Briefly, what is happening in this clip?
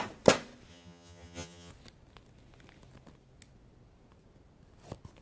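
Handling noise from the satellite receiver and its packaging being moved about.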